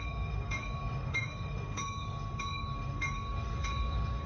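Diesel locomotive running as it moves slowly along the track, under a bell ringing steadily at about three strikes every two seconds.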